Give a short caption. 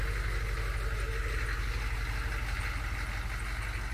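AM General HMMWV M998's 6.2-litre diesel V8 idling steadily, still cold from a fresh start.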